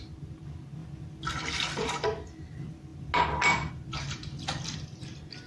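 Milk poured from a bottle into a blender jar, a soft pouring with light drips and ticks. About halfway through come two sharp knocks close together, as a drinking glass is set down on the table.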